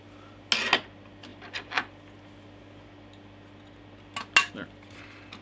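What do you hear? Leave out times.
Handling noise from a floppy drive's sheet-metal casing: scattered short metallic clicks and rattles as it is turned over in the hands and tape is pulled off its sides.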